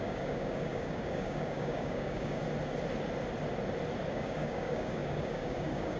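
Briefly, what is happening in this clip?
Steady rumbling room noise of an indoor ice rink.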